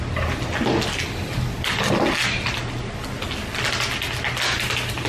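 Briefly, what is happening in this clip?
A plastic bag of coloured sand being handled and rustled, with a few light clicks and knocks from craft pieces on the tabletop, over a low steady hum.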